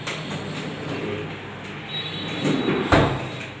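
Drawers of a PVC dressing unit sliding on their runners and being pushed shut, with a few sharp clicks and a louder knock about three seconds in.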